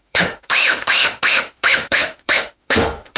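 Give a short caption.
Power drill driving screws to fix wall brackets.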